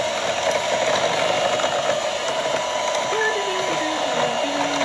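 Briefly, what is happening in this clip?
An old electric hand mixer runs steadily on its low setting, its beaters turning through milk and pudding mix in a plastic bowl.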